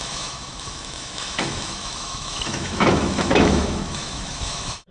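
A few short knocks and clunks over a steady background hiss. The sound cuts off abruptly near the end.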